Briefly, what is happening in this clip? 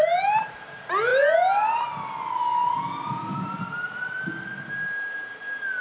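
Sirens of several arriving emergency vehicles sounding together: long wails rising and falling, mixed with short quick yelps, over a low rumble for most of the time.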